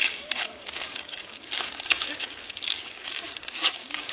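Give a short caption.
Hands breaking and peeling charred palm-frond wrapping off baked ragi dough: faint, irregular crackles and crunches of the burnt husk.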